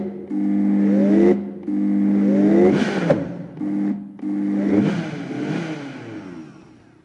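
Oster Versa 1400-watt blender motor pulsed in about five short bursts, kneading a flour-and-hot-water dough in the jar; the pitch shifts near the end of each burst, and the last burst winds down over about two seconds.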